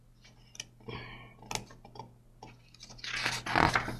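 A page of a large picture book being turned by hand: a few faint paper clicks and scratches, then a short paper swish about three seconds in.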